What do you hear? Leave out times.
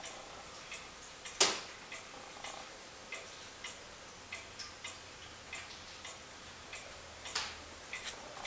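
Warmink wall clock's weight-driven pendulum movement ticking steadily, with a few louder clicks mixed in.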